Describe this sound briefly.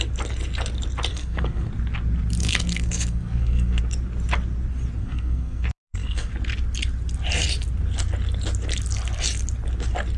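Close-miked eating: wet chewing, mouth clicks and slurping of black-bean-sauce instant noodles over a steady low hum.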